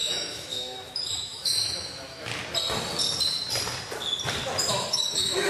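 Basketball game in a gym: sneakers squeaking on the hardwood floor again and again, the ball bouncing, and players calling out.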